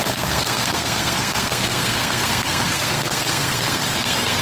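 Rain falling: a steady even hiss with scattered sharp ticks of individual drops.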